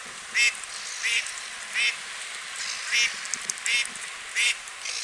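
Goose giving a series of short, evenly spaced honks, about one every two-thirds of a second, eight in all.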